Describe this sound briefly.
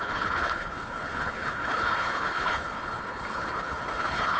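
A bicycle rolling along a paved path.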